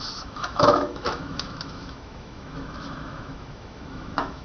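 Marker pen writing on paper: a few short strokes, the loudest about a second in and another near the end.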